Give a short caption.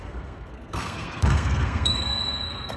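A basketball bouncing on a gym court floor.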